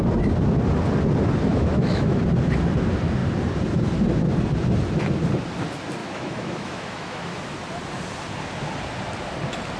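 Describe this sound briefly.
Wind buffeting a camcorder microphone.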